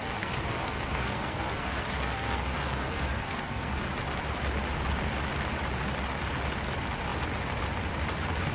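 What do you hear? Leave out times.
Steady rain pattering on a black vinyl umbrella, heard from underneath the canopy.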